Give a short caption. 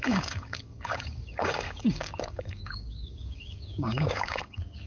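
A hand and arm working in a hole of wet mud and shallow water, giving irregular wet squelches and sloshes, about a dozen in all. Faint bird chirps sound behind.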